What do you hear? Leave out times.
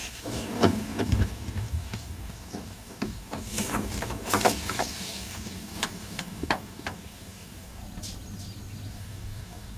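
Asian elephant at close range beside a safari jeep: scattered knocks and rustles as it moves against and around the vehicle, over a steady low hum.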